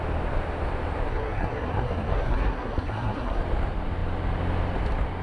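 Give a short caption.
Onboard riding noise from a motor scooter moving through traffic: a steady rush of wind and road noise with a heavy low rumble and the faint hum of the engine underneath.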